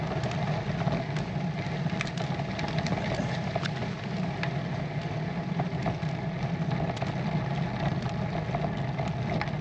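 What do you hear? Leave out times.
Steady rolling noise of a road bike climbing slowly on a rough country lane: tyre roar and wind on a bike-mounted camera, with scattered small ticks from the tyres on grit.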